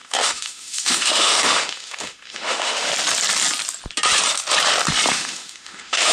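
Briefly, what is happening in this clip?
A steel shovel and a pick digging into rocky, gravelly ground, with repeated scraping and crunching strokes as the blades bite through stones, and sharp clinks of metal on rock.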